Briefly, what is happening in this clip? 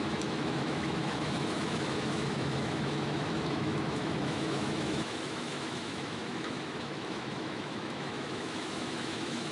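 Chicken deep-frying in hot oil in a cast-iron cauldron, a steady dense sizzle.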